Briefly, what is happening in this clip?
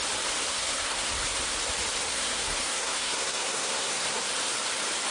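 Steady rush of a waterfall and of water tumbling over rocks in a stream.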